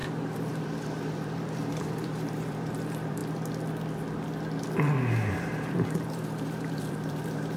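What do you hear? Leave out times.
Wet, dripping sounds of bean liquid as a slow-cooked pork shoulder is lifted out of a cast iron dutch oven, over a steady low hum.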